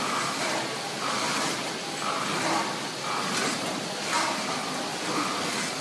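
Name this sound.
packaging machine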